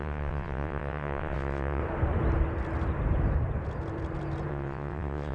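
Airbus A380-841's four Rolls-Royce Trent 900 turbofans as the airliner lands: a loud, steady jet rumble, heaviest in the low end, with a faint steady hum running through it.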